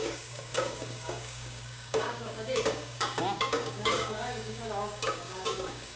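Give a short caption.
Goat meat and garlic sizzling in hot oil in a metal pot as they are sautéed and stirred. A metal ladle knocks and scrapes against the pot over and over, over a steady low hum.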